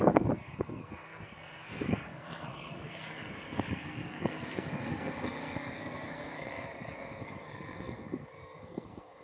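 Stearman biplane flying past, its engine and propeller a faint steady drone whose pitch falls slowly as it goes by. Wind buffets the microphone for a moment at the start.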